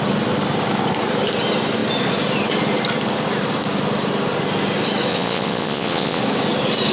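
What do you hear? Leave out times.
Outdoor woodland ambience: a steady insect drone with a few short, high bird chirps and a couple of sharp ticks.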